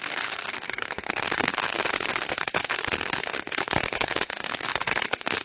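Ground fountain firework spraying sparks: a steady hiss packed with rapid crackling pops.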